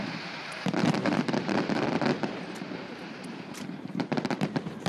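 Display fireworks going off in quick volleys of sharp bangs and crackles. The volleys start about a second in, ease off around the middle and pick up again near the end.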